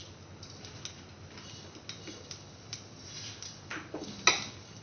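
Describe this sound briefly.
Mustard seeds heating in hot oil in a stainless steel pan, with scattered small crackles and ticks as they begin to pop.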